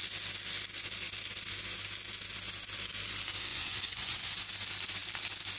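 Flour-coated whole fish sizzling and crackling steadily in hot oil in a frying pan as more fish are laid in.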